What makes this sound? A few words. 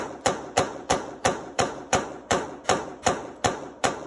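pistol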